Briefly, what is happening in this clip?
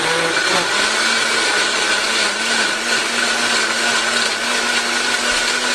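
Breville Fresh & Furious blender starting its pre-programmed green smoothie cycle.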